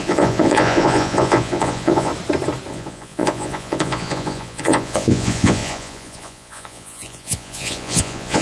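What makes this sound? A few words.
hand handling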